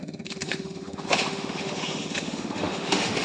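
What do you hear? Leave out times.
Small outrigger fishing boat's engine running steadily.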